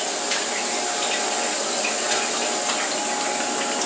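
Steady sound of flood coolant running and trickling, a continuous watery hiss with a faint steady hum under it.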